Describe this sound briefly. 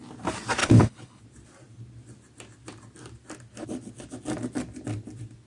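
Stiff leather pieces and a wooden stirrup handled on a wooden workbench: leather rubbing and flexing.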